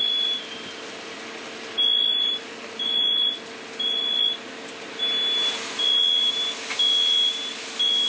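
Smoke alarms sounding, a high-pitched beep repeating roughly once a second, over the steady drone of a fire truck engine running.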